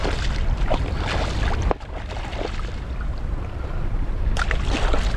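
Wind buffeting the microphone over choppy lake water, with waves lapping and sloshing; a few louder sloshes about a second in and again near the end.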